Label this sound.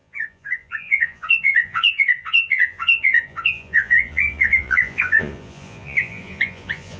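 bulbul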